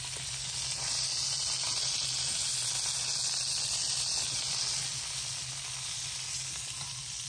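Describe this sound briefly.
Pieces of liver sizzling in hot ghee on a flat iron tawa, the water in the liver cooking off.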